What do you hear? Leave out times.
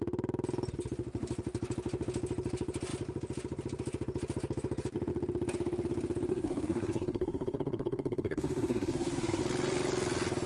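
Small engine of a homemade miniature Ford 3600 replica tractor running under load as it pulls a trailer, with a fast, even firing beat.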